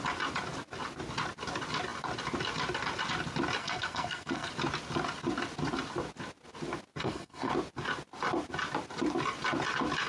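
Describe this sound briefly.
A metal fork stirring rapidly and scraping inside a plastic pitcher, mixing lye solution to dissolve silk.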